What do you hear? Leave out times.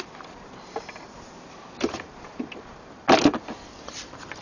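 Handling noise: scattered light clicks and knocks.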